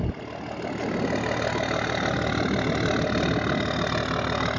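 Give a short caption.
Straight-piped 5.9 L Cummins inline-six turbodiesel of a 2005 Dodge Ram 2500, running steadily at idle and low speed as the truck creeps through parking manoeuvres.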